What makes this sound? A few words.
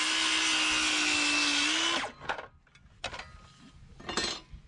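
circular saw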